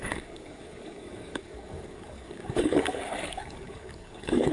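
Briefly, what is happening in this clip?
Water sloshing and gurgling around an underwater camera, muffled.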